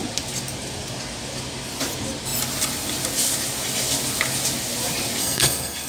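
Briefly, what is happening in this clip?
Irregular clicks and taps of hands handling a bare desktop motherboard's parts (RAM module, cables) on a bench.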